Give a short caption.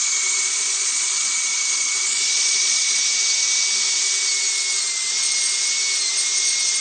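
Handheld electric rotary grinder with a carving bit running steadily with a high whine while it grinds into wood.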